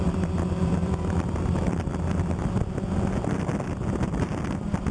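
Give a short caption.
Phantom quadcopter's motors and propellers droning steadily, the pitch shifting up and down as it is buffeted by strong gusts, with wind noise on the microphone.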